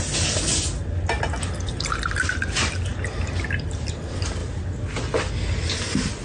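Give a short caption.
A red drink poured from a glass pitcher into a small glass, the splashing rising in pitch as the glass fills, over a steady low hum.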